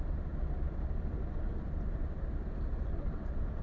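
Steady rumble of a moving car, with road and engine noise heard from inside the cabin.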